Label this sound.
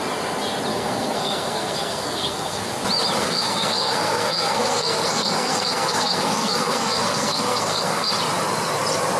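bullet train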